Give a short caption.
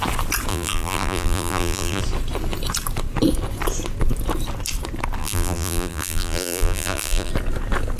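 Close-miked eating of sour-and-spicy glass noodles and soaked fried toppings.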